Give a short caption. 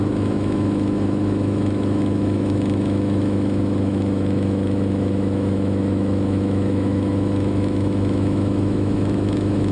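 Schweizer 300 helicopter's piston engine and rotor running, heard from inside the cockpit.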